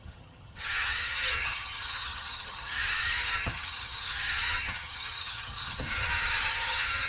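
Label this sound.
tool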